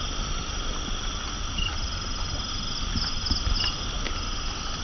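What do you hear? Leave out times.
Night chorus of insects: a steady high-pitched trilling at several pitches at once.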